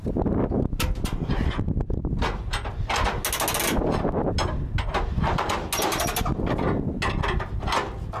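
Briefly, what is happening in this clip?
Irregular metal clanks and rattles from a car-hauler trailer's steel decking and tie-down gear being handled, over a steady low rumble.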